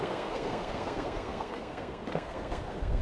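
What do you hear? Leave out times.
Sea waves washing and splashing among concrete tetrapod breakwater blocks, with gusts of wind rumbling on the microphone now and then.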